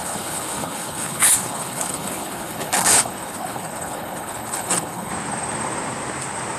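Insects trilling steadily at a high pitch in the trailside vegetation, over a soft outdoor hiss, with a single sharp click about a second in.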